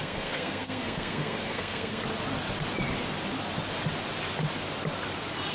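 Outdoor forest ambience: a steady even hiss with about eight soft clicks and taps scattered through it.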